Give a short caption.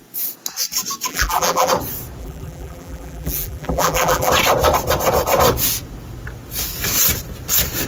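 A coin scratching the coating off a paper scratch-off lottery ticket, in repeated short bouts of rapid rubbing with brief pauses between them.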